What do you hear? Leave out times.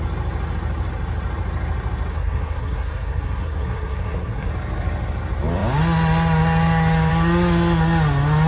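Two-stroke chainsaw at full throttle cutting into a large tree trunk.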